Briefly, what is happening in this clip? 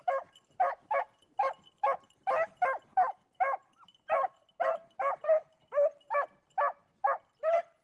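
A pack of beagles baying in chorus on a rabbit's scent trail.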